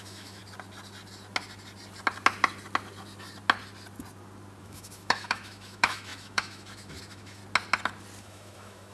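Chalk writing on a chalkboard: short taps and scrapes as the letters are formed, about a dozen sharp clicks at uneven intervals, over a low steady hum.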